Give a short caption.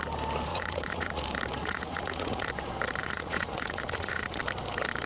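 Motorcycle engine idling steadily, with an irregular crackling noise over it.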